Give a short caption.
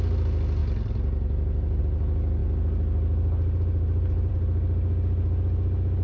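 A car driving slowly along a dirt road, heard from inside the cabin: a steady low engine and road rumble.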